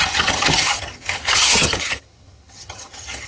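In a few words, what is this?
paper packaging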